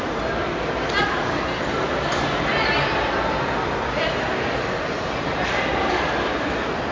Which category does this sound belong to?
Soundscapes > Indoors